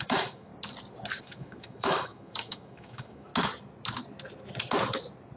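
Computer keyboard keystrokes: a few separate, sharper key presses about every second and a half, with lighter taps in between.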